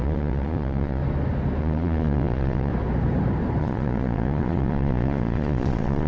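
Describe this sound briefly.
A car driving, its engine and tyre noise heard from inside the cabin as a steady low rumble.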